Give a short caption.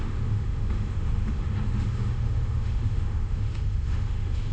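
Steady low rumble in a large indoor hall, with a few faint taps and clicks over it.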